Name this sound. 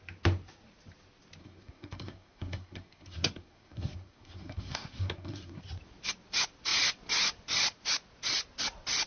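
abrasive rubbing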